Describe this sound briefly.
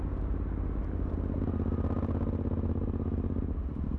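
Royal Enfield Continental GT 650's parallel-twin engine running as the bike rides along.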